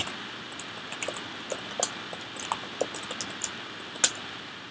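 Typing on a computer keyboard: irregular keystroke clicks as a line of code is entered, over a faint steady hiss.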